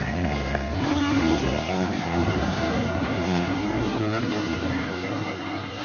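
Two-stroke and four-stroke motocross bikes racing through a dirt turn, their engines revving up and down as the riders work the throttle. The engines are loudest about one and a half seconds in.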